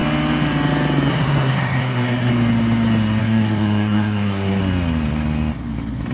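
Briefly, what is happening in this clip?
Gas-powered two-stroke rail saw cutting a steel rail.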